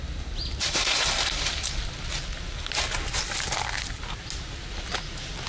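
Rustling and crackling, loudest in a burst about half a second in, with scattered smaller rustles and clicks after it. Faint short high chirps of small birds sound now and then.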